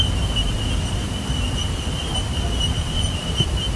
soirée chez kakouc le tisaneur au bout du monde
Reunion, 3 October 2010, 12:30